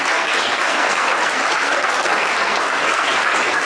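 Crowd applauding: many hands clapping together in a steady, dense patter in a large hall.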